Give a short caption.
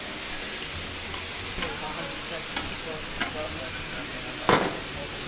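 Marinated chicken pieces sizzling steadily on a hot flat-top griddle.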